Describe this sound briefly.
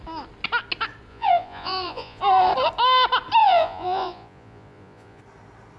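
Kittens meowing.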